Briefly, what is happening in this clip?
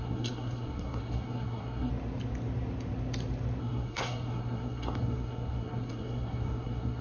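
Close-miked mouth sounds of someone chewing a mouthful of cheeseburger and grilled jalapeño, wet squishing with small clicks, over a steady low hum.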